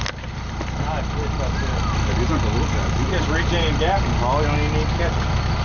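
A sportfishing boat's engine running steadily at trolling speed, a low even drone, with faint voices talking over it and a brief click near the start.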